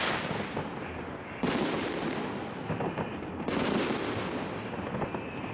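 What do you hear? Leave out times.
A fireworks salute.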